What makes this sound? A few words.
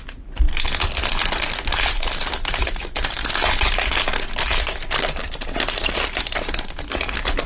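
card pack wrapper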